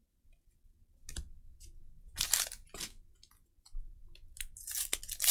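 Handling of 1983 Fleer baseball cards and their wax-paper packs: a light click about a second in, then dry rustling and scraping of card stock and paper, loudest near the end.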